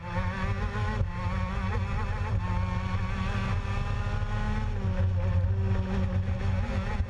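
Gilera-engined racing kart at full throttle, the engine's pitch climbing steadily down the straight. About five seconds in the revs drop as the driver lifts for a corner, then start rising again near the end.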